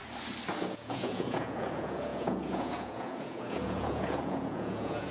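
Chairs scraping and knocking on the floor and people shuffling as a group sits down around a table, a continuous busy clatter.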